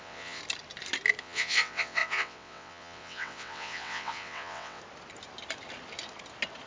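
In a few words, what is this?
cookware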